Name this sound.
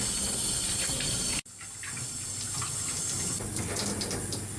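water tap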